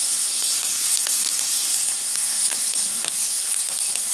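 Wood campfire crackling, with sharp irregular pops over a steady hiss.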